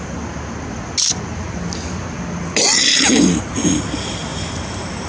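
A person coughs harshly about three seconds in, with a smaller second cough just after. A short hiss comes about a second before.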